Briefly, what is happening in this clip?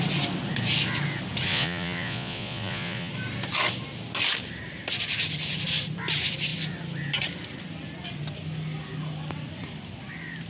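A steel mason's trowel scraping and spreading wet mortar on a concrete floor to make the bed for the next brick.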